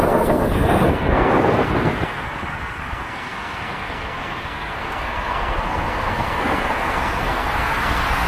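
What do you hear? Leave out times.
Road traffic noise: a steady rumble of cars on the road.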